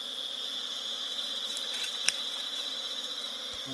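Insect chorus shrilling steadily at one high pitch, with a single sharp click about two seconds in.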